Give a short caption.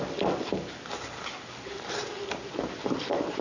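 Wooden-handled spoon stirring thick batter in a stainless-steel mixing bowl.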